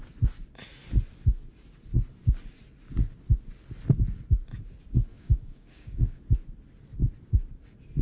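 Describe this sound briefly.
Heartbeat sound.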